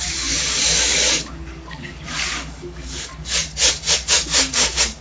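Air blown onto wet alcohol ink to push it across the panel: a steady hiss of about a second and a half, then after a pause a quick run of short puffs, about three a second.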